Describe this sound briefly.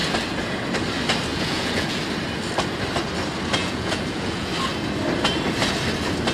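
Freight train of covered hopper cars and boxcars rolling past close by: steel wheels clacking over the rail joints in an uneven stream of knocks over a steady rumble.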